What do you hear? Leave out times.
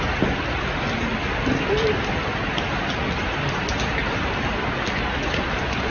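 Steady rain from a heavy storm falling on a sheet-metal gazebo roof, an even patter with scattered sharp drop clicks.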